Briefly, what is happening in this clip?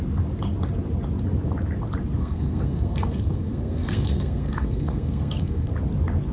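Two Norwegian Forest Cats eating from ceramic bowls: many small, irregular clicks of chewing and crunching, over a steady low hum.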